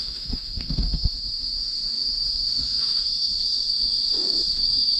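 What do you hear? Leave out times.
Crickets and other night insects trilling in a steady high-pitched chorus.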